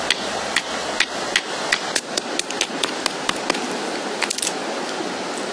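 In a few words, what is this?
clicks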